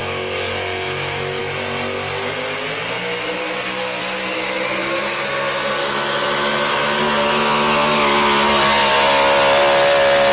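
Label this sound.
truck engine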